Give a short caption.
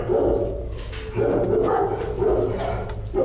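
Dogs barking in a shelter kennel block, barks overlapping almost without a break, over a low steady hum.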